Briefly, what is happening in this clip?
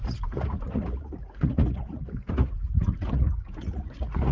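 Wind buffeting the microphone and water sloshing against a small fishing boat at sea, in uneven gusts and slaps with no steady engine note.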